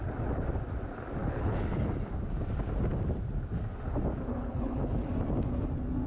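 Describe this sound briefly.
Wind buffeting the microphone and tyre roar while riding a Super73 electric bike.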